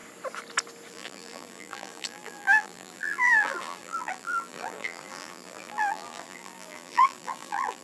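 Nursing puppies giving short, high squeaks and whimpers, scattered irregularly, with a cluster of quick squeals about two and a half to three and a half seconds in and another run of squeaks around eight seconds.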